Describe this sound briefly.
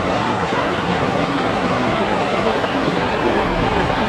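Rushing creek water.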